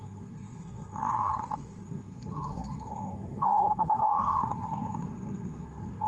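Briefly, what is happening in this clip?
Silver zebra dove (perkutut) cooing.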